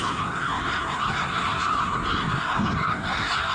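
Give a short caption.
A large flock of waterbirds calling all at once: a dense, steady chorus of many overlapping calls.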